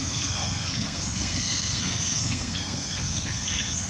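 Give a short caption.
Outdoor ambience of many small birds chirping in short, scattered calls, over a steady low rumble.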